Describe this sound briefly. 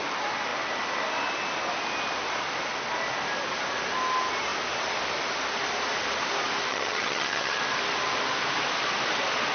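Steady rushing hiss of splashing fountain water, even and unchanging throughout.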